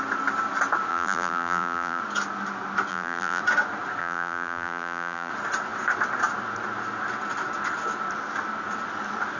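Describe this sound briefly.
Scattered light clicks and scrapes of hand tools working on the fan-to-water-pump bolts in a classic Mini's engine bay, over a steady faint high hum.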